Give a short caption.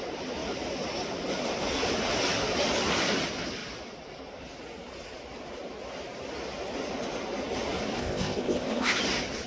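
Train running on the rails.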